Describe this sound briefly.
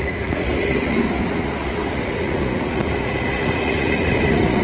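Electric multiple-unit train, a Stadler Flirt, rolling along the platform track with a low rumble and steady high-pitched whining tones.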